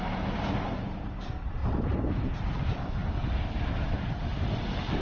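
Scania V8 truck engine running steadily as the tractor unit draws out an extendable low-loader trailer to telescope its deck.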